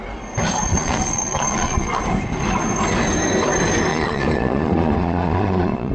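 Hankai Tramway streetcar No. 351 passing close by at low speed. Its wheels clack over the rail joints several times, and a thin high squeal runs along for a few seconds, with a low hum near the end as the car goes by.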